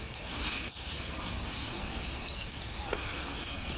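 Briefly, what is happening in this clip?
Metal chain on a working elephant clinking and jangling in short irregular bursts as the elephant moves.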